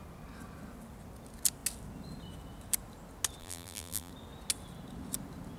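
Stainless-steel blade of a Mora Outdoor 2000 knife whittling a wooden stick: a series of short, sharp snicks, about eight of them, starting nearly two seconds in and spaced irregularly, as the edge cuts thin shavings from the wood.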